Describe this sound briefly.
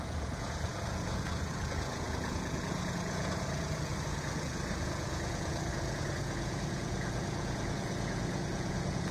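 Kubota Sunshine LT215 compact tractor's diesel engine running while it is driven and its front loader raised.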